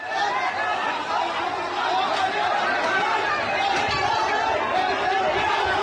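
A crowd of many voices talking over one another, loud and continuous.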